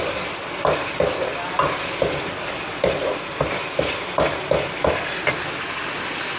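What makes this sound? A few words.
stirring pan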